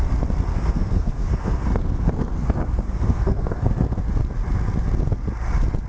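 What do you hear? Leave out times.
Self-propelled field sprayer's engine running steadily while its suspended aluminum boom arms fold, with heavy wind noise on the microphone.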